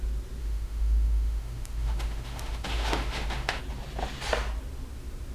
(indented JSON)
{
  "title": "Mladinska, Maribor, Slovenia - several meters long paper with typed words",
  "date": "2013-06-05 09:26:00",
  "description": "pulling paper with 18 textual fragments out of typewriter\npart of ”Sitting by the window, on a white chair. Karl Liebknecht Straße 11, Berlin”\nroom, sounds of paper",
  "latitude": "46.56",
  "longitude": "15.65",
  "altitude": "285",
  "timezone": "Europe/Ljubljana"
}